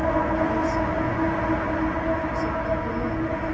Husitská, Prague - trains and traffic in a tube
trains, street traffic and a gentle voice heard within a railing tube. recorded during the Sounds of Europe radio spaces workshop.
(SD702, DPA4060)